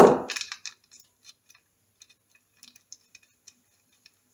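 A short rustling clunk at the start, then light, irregular metallic ticks of a hex key turning a small screw into the alloy primary chaincase.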